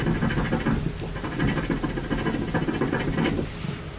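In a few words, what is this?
scratch card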